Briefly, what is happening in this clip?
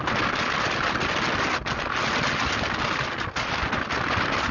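Strong gusty wind blowing across the microphone as a squall line arrives: a loud, steady rush of noise broken by several brief drops.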